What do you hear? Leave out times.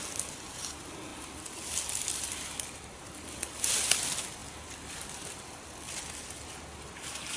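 Dry grass, reeds and dead branches rustling and crackling in irregular bursts as gloved hands move wood and set it onto a wood pile.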